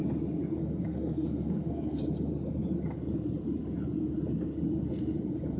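Steady, loud cabin noise of a Boeing 737 climbing after takeoff, heard from a seat over the wing: constant engine drone and airflow rumble.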